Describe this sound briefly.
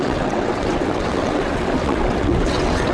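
Shallow, riffled mountain river running over a rocky bottom: a steady rush of flowing water.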